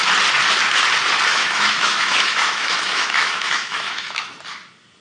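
Audience applauding in a hall, the clapping dying away near the end.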